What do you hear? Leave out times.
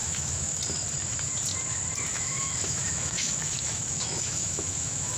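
A steady high-pitched insect chorus, like crickets, over a low background hum.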